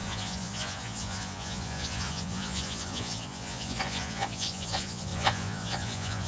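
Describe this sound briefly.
Garden-hose water running through outboard flushing muffs, splashing and dripping onto wet pavement, over a steady low hum.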